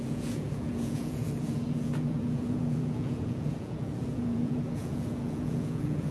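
Steady grocery-store background drone, with a few low hum tones that drop out and come back, and a couple of brief faint rustles.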